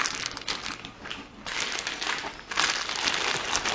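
Plastic meat packaging bag crinkling and rustling as a large cut of beef is lifted out of it. The crinkling eases off about one and a half seconds in and picks up again near three seconds.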